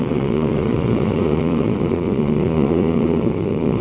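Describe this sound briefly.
Motorcycle engine running while riding, with steady road and wind noise.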